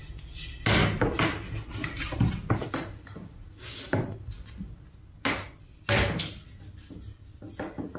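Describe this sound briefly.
A series of irregular sharp knocks and clatters, about a dozen, spaced unevenly.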